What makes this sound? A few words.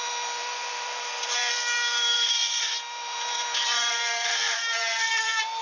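rotary tool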